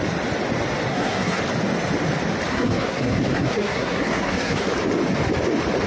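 Fast, shallow mountain river rushing over stones, a steady wash of water, with wind gusting on the microphone.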